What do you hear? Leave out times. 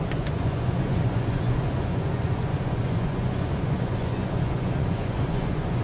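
Steady road and wind noise inside a car's cabin cruising at motorway speed, a constant low rumble from the tyres and engine with no change in pace.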